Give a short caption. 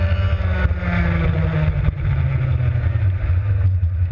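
Two-stroke racing kart engine heard onboard, its revs climbing and falling away again and again as the kart is driven through corners, with a few quick short blips of throttle.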